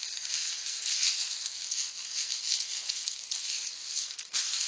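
Plastic bubble wrap rustling and crinkling as a wrapped bottle is handled, with one sharper crackle about four and a half seconds in.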